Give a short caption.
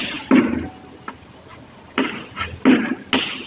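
Chalk writing on a chalkboard.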